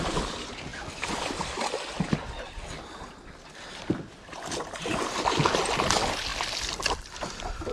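Wind and water lapping around a small fishing boat, with faint clicks and handling noise from a baitcasting rod and reel during a cast and retrieve.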